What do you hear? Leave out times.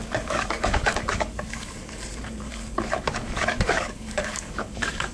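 Wire balloon whisk beating flour into a thin milk-and-yeast batter in a bowl.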